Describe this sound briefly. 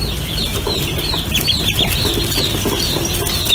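A crowd of newly hatched ducklings peeping.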